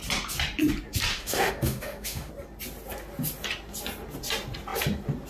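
Newfoundland dogs moving on a hardwood floor: irregular clicking and shuffling of claws and paws, with a brief low sound about half a second in.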